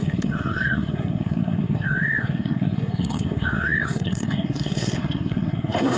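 A hooked mrigal carp splashes once at the surface about five and a half seconds in, the loudest sound, over a steady low hum. Earlier a bird gives three short whistles that rise and then fall.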